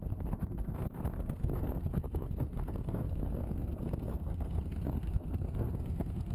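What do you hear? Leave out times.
Honda VTX 1300C V-twin engine: it runs with wind rush as the bike rolls along and slows.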